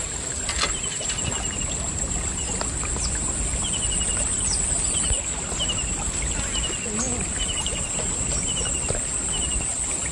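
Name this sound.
fish splash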